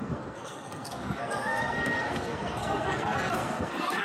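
Volleyballs bouncing and thudding on a gymnasium's wooden floor in irregular knocks, over the chatter of many voices in the hall.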